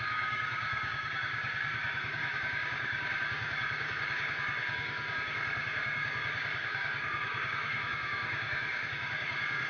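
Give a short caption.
Motorcycle engine running steadily and spinning a grinding wheel rigged onto the bike, with a whine that wavers slightly in pitch.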